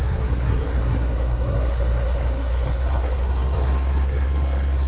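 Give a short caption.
Vehicle engine running under way, its pitch wavering up and down, over a heavy, steady low rumble.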